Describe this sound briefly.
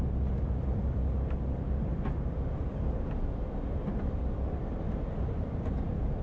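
Steady engine and road drone of a lorry heard from inside its cab while driving along, with a few faint clicks.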